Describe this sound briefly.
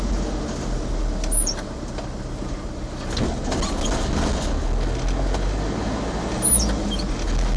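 Car engine and tyre noise heard from inside a moving car: a steady low rumble with a couple of brief knocks or bumps along the way.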